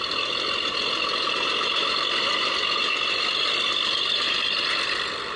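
Antique open-cab fire engine driving slowly past, its sound carried by a steady high-pitched whine over the running engine. The whine swells toward the middle and eases off near the end.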